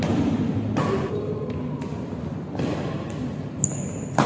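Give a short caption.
Badminton rally.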